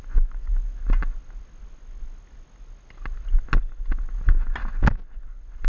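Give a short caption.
Wind buffeting the GoPro's microphone in a steady low rumble, cut through by irregular sharp knocks.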